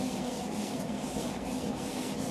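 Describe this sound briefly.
Whiteboard eraser wiping marker off a whiteboard in quick, repeated back-and-forth strokes, faint and scratchy.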